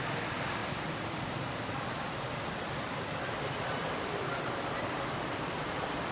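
Steady outdoor background noise: an even hiss with no distinct events.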